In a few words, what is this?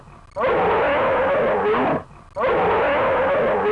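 bear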